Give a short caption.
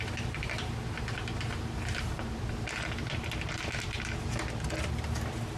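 Plastic packet of dried bonito flakes (katsuobushi) crinkling as it is handled and shaken over a plate, in several short bursts of crackle, with a low steady hum underneath.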